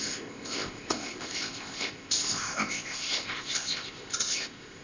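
Metal spatula stirring and scraping in a metal kadai, with panch phoron and dried red chilli sizzling in hot oil; several scraping strokes over the frying.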